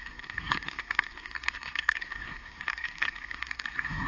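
Powder snow hissing and crackling under a rider sliding downhill, with many small irregular clicks and a few soft low whooshes.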